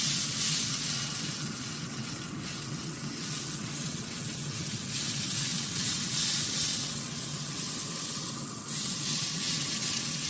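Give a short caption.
Trigger spray bottle misting apple juice over pork butts on a hot pellet grill. Stretches of hissing spray start and stop several times over a steady low hum.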